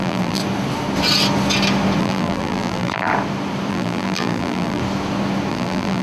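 Small handling noises at a workbench: a soft rustle, then a short metallic clatter about halfway through and a single click a second later, over a steady low hum.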